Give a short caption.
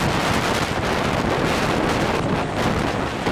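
Mil Mi-8-family military transport helicopter taking off close by: the rotor and turbines run very loud, with wind rumble on the microphone.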